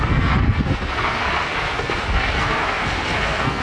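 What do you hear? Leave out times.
Wind buffeting the microphone and skis sliding over snow on a downhill ski run: a steady rushing hiss.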